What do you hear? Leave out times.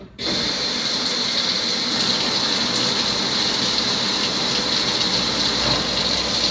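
Water gushing into the stainless-steel drum of an LG WT7800 top-load washer as it fills for a tub-clean cycle.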